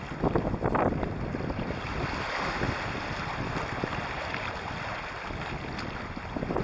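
Sea waves breaking and washing over a pebble beach, with wind buffeting the microphone. There is a sharp louder burst about half a second in and another near the end.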